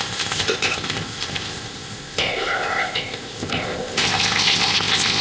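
Batter-coated fish frying in hot oil, crackling and sizzling, denser and louder in the last second and a half. A brief ringing sound, heard twice, comes in the middle.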